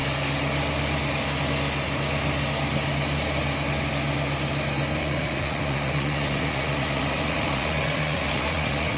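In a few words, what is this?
harvester engine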